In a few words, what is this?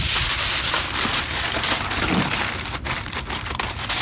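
aluminium foil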